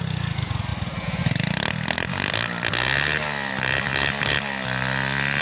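Honda Dream 100's single-cylinder four-stroke engine running through its freshly repaired muffler, revved up and down a few times. The muffler's loose inner pipe has been refitted and repacked with fibre mat and steel wool.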